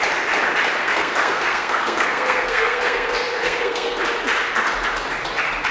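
Applause: many hands clapping together in a dense patter, slowly dying down.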